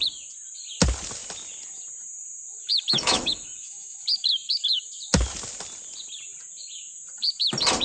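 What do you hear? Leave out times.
Small concrete beams knocking against a plastic toy truck bed as they are handled one at a time, about eight sharp knocks, with birds chirping in bursts between them and a steady high hiss behind.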